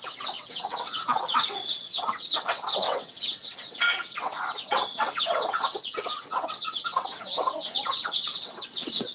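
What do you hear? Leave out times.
A flock of chickens clucking and calling as they feed, over a constant dense chatter of short, high, falling chirps.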